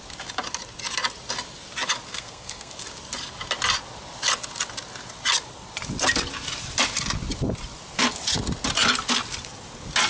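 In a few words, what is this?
metal scraping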